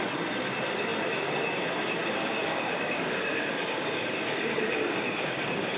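Model diesel locomotive running slowly, a steady sound with a faint high-pitched whine.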